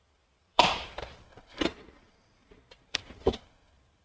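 A person moving about in a quiet room: four short, soft knocks and thumps. The first, about a second in, trails off in a brief rustle; two sharper clicks come near the end.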